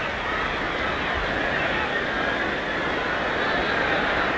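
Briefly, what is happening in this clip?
Large stadium crowd cheering and shouting in a steady, continuous din, on a narrow, dull-sounding old newsreel soundtrack.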